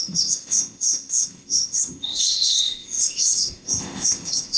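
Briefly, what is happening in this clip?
Hungry canary nestling begging for food: runs of rapid, high, insistent chirps as the adult feeds it, with wing flutters and a couple of soft knocks.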